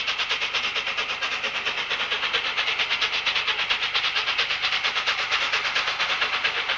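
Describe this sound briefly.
Steam-hauled train heard from aboard, wheels clicking rapidly over the rail joints.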